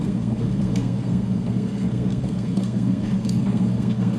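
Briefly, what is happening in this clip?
Steady low rumbling hum of an added ambient background-noise track, unchanging throughout, with faint light scratches of a ballpoint pen writing on paper.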